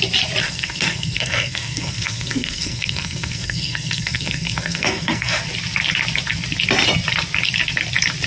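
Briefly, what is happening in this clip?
Battered chicken pieces deep-frying in hot oil on low heat, with a steady crackling sizzle. A perforated metal slotted spoon turns the pieces, scraping and clinking against the kadai now and then.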